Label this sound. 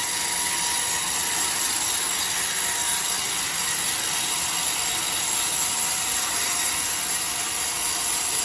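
band sawmill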